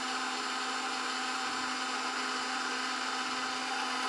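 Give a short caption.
KitchenAid stand mixer running with its wire whisk, whipping heavy cream.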